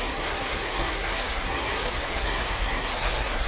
大鶯路, Daxi Dist., Taoyuan City - stream
stream, Cicada and bird sound, Traffic sound
Taoyuan City, Taiwan, 8 August 2017